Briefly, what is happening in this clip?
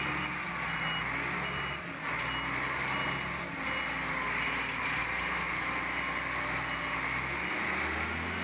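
Diesel engine of an articulated dump truck running and driving.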